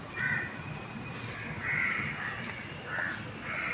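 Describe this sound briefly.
A crow cawing faintly: four short, harsh caws at uneven intervals.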